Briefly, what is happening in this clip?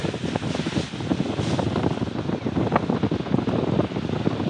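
Wind buffeting the microphone on a motorboat under way, with the boat's engine and water running past the hull underneath.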